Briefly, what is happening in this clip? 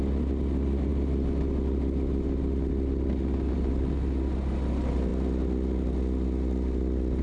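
Junior dragster's single-cylinder engine running at low engine speed, recorded by a camera mounted on the car.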